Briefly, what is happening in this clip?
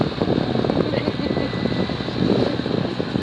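Wind buffeting the microphone over the steady drone of a tour boat's engine under way.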